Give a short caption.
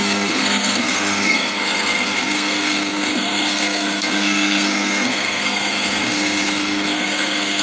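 Home-built HyperCube CoreXY 3D printer printing: its stepper motors hum in tones that shift in steps as the print head moves, over the steady whir of the part-cooling fan.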